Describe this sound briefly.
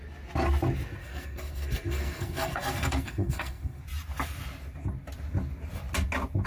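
Wooden cabinet panel in a homemade camper being pulled open on metal drawer slides.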